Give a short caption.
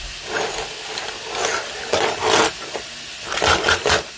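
Clicking and clattering of a 3D-printed articulated tree frog's plastic joints as it is handled and its segmented legs flop and knock against a hard surface, with soft rubbing in between. The clicks come irregularly, in small clusters, throughout.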